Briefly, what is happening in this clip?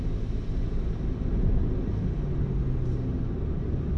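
Car engine and tyre noise heard from inside the cabin while driving: a steady low drone.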